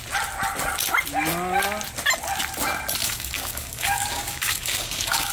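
A young puppy whining and yipping in a few short rising calls, with scattered crunches of footsteps on gravel.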